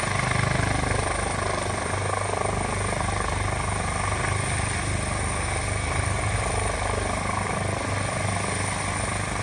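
Italian Air Force helicopter hovering close by: a steady, loud rotor beat over a high, even turbine whine.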